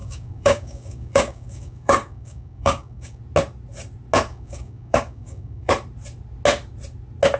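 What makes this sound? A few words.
taps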